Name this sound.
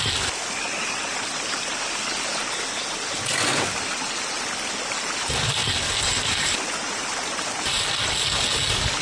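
stream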